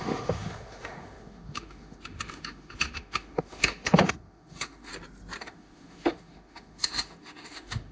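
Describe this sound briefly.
Hands and tools working a ribbed auxiliary belt onto the pulleys of an engine's accessory drive: scattered sharp clicks and knocks from parts and tools, with a few bursts of rubbing.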